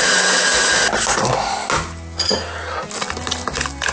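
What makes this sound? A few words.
hand blender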